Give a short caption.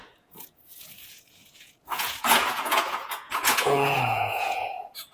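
A man straining through a set of close-grip bench press.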